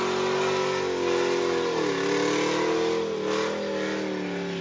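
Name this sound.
car engine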